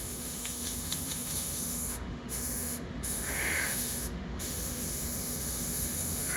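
Aerosol spray can hissing steadily as a black coating is sprayed onto bare welded steel, with a few brief breaks near the middle.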